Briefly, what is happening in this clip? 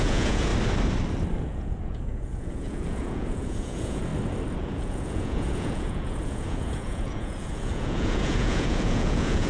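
Airflow buffeting the microphone of a paraglider in flight.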